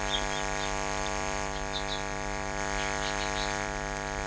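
Steady electrical mains hum with many even overtones, a low constant drone from the recording chain.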